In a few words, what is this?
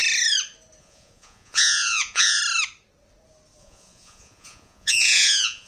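parakeet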